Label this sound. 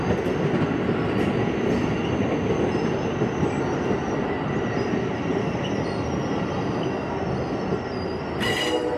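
passenger train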